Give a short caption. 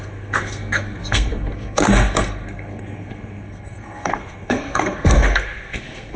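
A door being worked: handle clicks and knocks.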